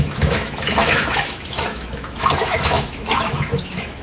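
Hands washing cut eggplant pieces in a bowl of water, with irregular splashing and sloshing as the pieces are lifted and rubbed.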